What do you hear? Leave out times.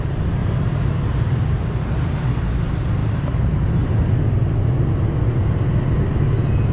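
Steady low rumble of riding through dense city scooter traffic: engine and road noise from the ride, mixed with the surrounding motorbikes and cars.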